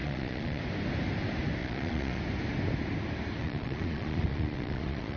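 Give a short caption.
Niagara Falls: a steady, low rush of falling water that holds level throughout.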